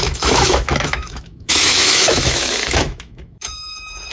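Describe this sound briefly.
The RC truggy's brushed electric motor and drivetrain revved with the wheels off the ground in about three short bursts, each spinning up and winding down with a gear whine. The motor still runs after overheating and smoking on a 3S battery.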